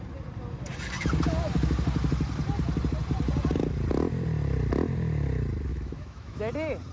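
Motorcycle engine revving close by. It comes in loud about a second in, the revs rising and falling for several seconds, then drops back shortly before the end.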